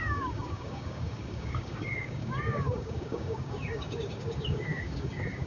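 Several faint, short cat meows, a few falling in pitch.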